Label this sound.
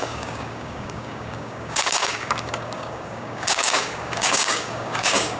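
air rifle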